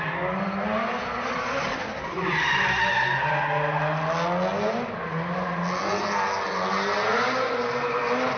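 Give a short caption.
Subaru drift cars' engines revving up and falling back over and over as they slide around the course, with tyre screech coming in bursts several times.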